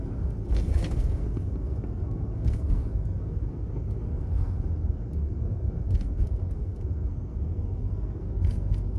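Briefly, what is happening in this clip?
Steady low road and engine rumble inside the cabin of a moving Toyota HiAce van, with a few light clicks.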